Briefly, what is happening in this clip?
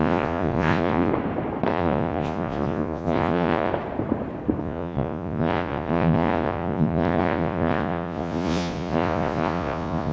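Consumer fireworks going off around a residential street: an unbroken series of bangs and crackling bursts.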